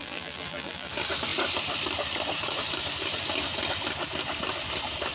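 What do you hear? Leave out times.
Gol gappe puris deep-frying in hot oil.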